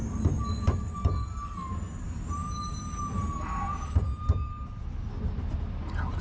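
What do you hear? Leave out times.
Metal skid plate knocking against its mounting brackets as it is shifted into place under the vehicle: a run of sharp clanks, five in quick succession and two more later, over a steady low rumble.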